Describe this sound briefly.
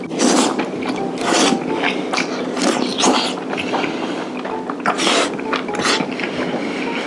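Close-miked mukbang eating: chewing and several loud, sharp sucking slurps as saucy pieces of stir-fried webfoot octopus are drawn into the mouth, along with hissing breaths.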